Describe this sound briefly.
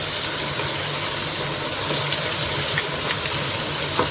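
Besan-battered brinjal slices shallow-frying in a frying pan: a steady sizzle with scattered small crackles, and a wooden spatula moving and turning the pieces in the pan.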